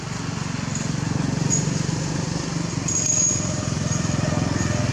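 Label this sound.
motor vehicle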